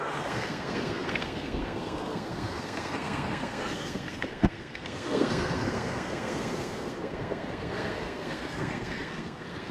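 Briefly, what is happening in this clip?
Sea waves surging and washing against the rocks below, with wind buffeting the microphone.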